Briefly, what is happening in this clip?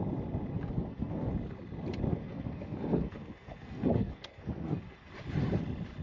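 Wind buffeting the microphone as a gusty low rumble, with scattered knocks and clicks of handling.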